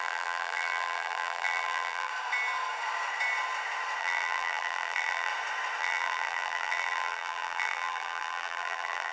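Soundtraxx Tsunami sound decoder playing a dual EMD 567 prime mover through the model locomotive's tiny speakers: a steady, thin engine rumble with no deep bass. A short chiming tone repeats a little faster than once a second and stops about seven and a half seconds in.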